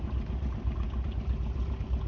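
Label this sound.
engine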